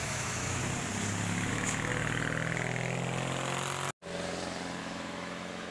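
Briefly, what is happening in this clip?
Road traffic passing on a wet road.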